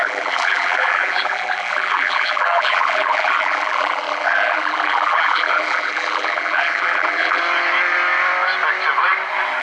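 Racing car engines running past on a circuit, several engine notes sounding together and drifting slowly in pitch as the cars go by.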